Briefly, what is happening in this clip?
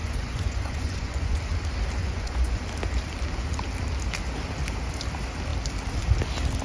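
Rain falling: a steady hiss with scattered small drop ticks, over a constant low rumble.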